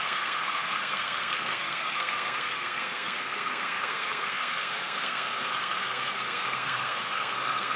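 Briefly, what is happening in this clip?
Model railway trains running on a layout.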